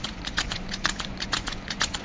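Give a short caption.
Water buffalo's hooves striking an asphalt road as it trots pulling a cart.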